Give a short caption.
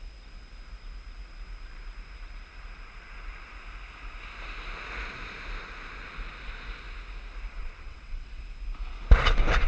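Soft wind and surf on a beach.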